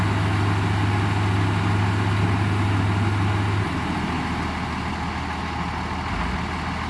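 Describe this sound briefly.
Shantui DH17C2 bulldozer's diesel engine running.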